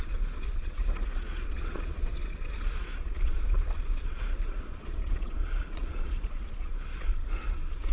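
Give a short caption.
Wind buffeting the microphone in a steady low rumble, with water lapping and splashing around a paddleboard on choppy sea.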